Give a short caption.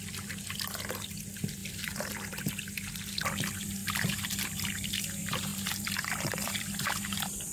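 Water splashing and trickling as rice is washed by hand in a glass bowl under a garden hose, over a steady low hum.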